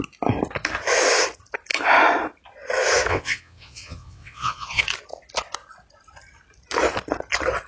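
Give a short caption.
Close-up chewing of fried chicken, rice and cassava leaves eaten by hand. Many short wet mouth clicks, with a few longer, louder stretches of chewing.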